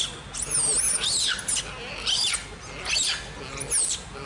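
Baby long-tailed macaque giving a run of thin, high-pitched squeals, each falling in pitch, about seven of them, roughly one every half to one second.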